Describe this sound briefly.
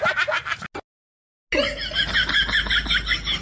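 A cat chattering.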